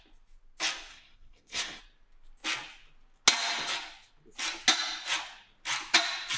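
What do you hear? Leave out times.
Hand ratchet wrench clicking as a fuel-tank mounting bolt is tightened.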